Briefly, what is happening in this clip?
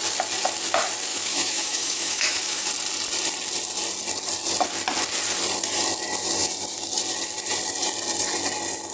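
Raw rice filling sizzling as it is sautéed in a non-stick frying pan, with a wooden spatula stirring and scraping through it and scattered sharp taps against the pan.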